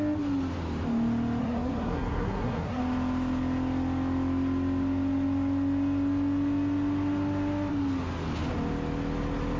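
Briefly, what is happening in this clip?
Alfa Romeo GTV6 race car's Busso V6 engine at racing revs, heard from inside the cabin. The pitch holds or climbs slowly under acceleration and drops sharply a few times.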